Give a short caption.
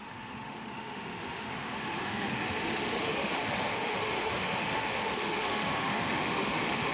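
Two coupled Newag Impuls EN63A electric multiple units passing at speed.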